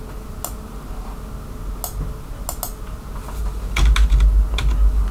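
A few scattered, sharp clicks of a computer keyboard and mouse as code is edited, with a low rumble in the last second and a half.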